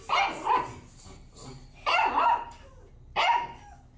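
Dog barking in a kennel ward: about five short barks, two near the start, two more about two seconds in and a single one near the end.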